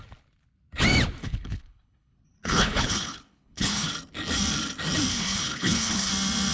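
FPV racing drone's motors and propellers whining in short throttle bursts, each rising and falling in pitch, with near-quiet gaps between them; from about two and a half seconds in they run almost continuously with a dense high whine.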